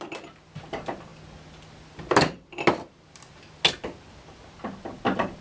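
Metal tools and parts being handled on a workbench: a string of separate clinks, knocks and clatters, the loudest about two and three and a half seconds in.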